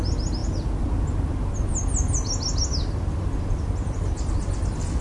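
A small songbird singing in the shoreline trees: two quick phrases of high, rapidly falling chirps, and a fainter phrase near the end. A steady low rumble runs underneath and is the loudest part.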